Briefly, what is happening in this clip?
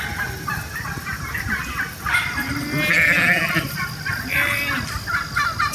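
Scattered calls from farm animals, honk-like and bleat-like.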